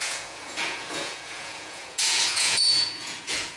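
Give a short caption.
Irregular knocks and clanks from metal ceiling framing being fitted and struck overhead.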